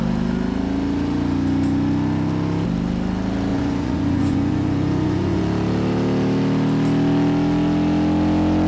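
Stock Harley-Davidson Milwaukee-Eight 114 V-twin on a chassis dyno, making a baseline full-throttle pull: the engine note climbs in pitch, falls back once about two and a half seconds in, then climbs steadily for several seconds more before dropping near the end.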